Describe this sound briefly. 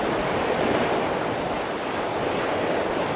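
Ocean surf.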